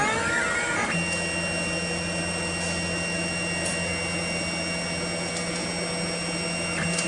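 Anycubic Kossel Plus delta 3D printer's stepper motors whining as the carriages drive the effector during the Z-position measurement. The pitch rises about half a second in, holds steady for about six seconds, then shifts near the end.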